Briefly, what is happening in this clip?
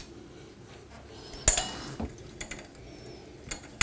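Light metal clicks and clinks from an Allen key and set screws against the chrome mounting flanges of a grab bar as the set screws are tightened by hand; scattered single clicks.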